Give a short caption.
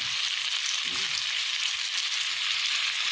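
Chopped onions and tomatoes sizzling steadily in hot cooking oil in a pot.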